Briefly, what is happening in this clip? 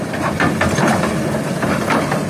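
Kobelco SK200 hydraulic excavator's diesel engine running steadily under load while it loads sand, with repeated clatters and knocks of sand and gravel spilling from the bucket into a steel dump-truck bed and of the bucket digging into the pile.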